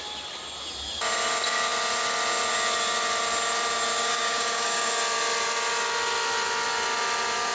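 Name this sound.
motor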